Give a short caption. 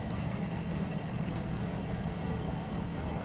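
Boat engine idling, a steady low hum that holds even throughout.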